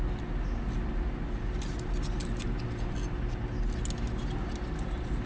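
Light clicks and rattles of a plastic SD Gundam model's parts and clear-plastic wing pieces knocking together as it is handled and turned, with one sharper click about three and a half seconds in, over a steady low background hum.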